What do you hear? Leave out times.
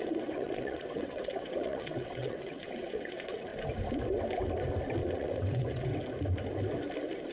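Underwater ambience picked up by a camera in a waterproof housing: a steady muffled hiss of water, with irregular low thumps of water moving against the housing.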